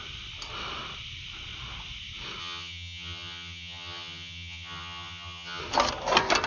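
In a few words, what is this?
wrench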